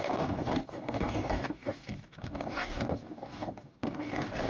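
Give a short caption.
Cardboard box and clear plastic blister packaging being handled and pulled apart.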